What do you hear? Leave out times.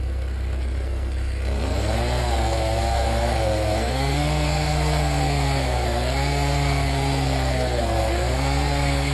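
Two-stroke chainsaw running at high revs in a felling cut, its pitch sagging and recovering as it bogs under load.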